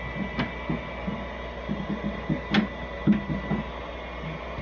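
Aquarium bottom-cleaning pump running and drawing water through a suction pipe: a steady hum with irregular low knocks and a few sharp clicks, the loudest about three seconds in.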